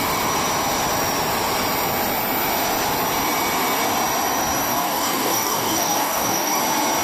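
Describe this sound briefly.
KingTech K100-TP gas turbine running steadily on a test bench, with a high whine over a jet-like noise, while it drives a brushless generator.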